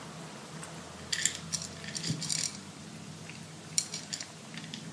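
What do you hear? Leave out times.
Kitten crunching dry kibble from a bowl: faint, irregular clusters of short crunches and clicks with pauses between them.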